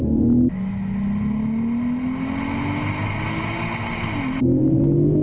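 Turbocharged VR6 of a tuned VW Golf R32 under hard acceleration. Its note rises steadily in pitch, then dips twice as the DSG gearbox shifts up, once past the middle and again near the end.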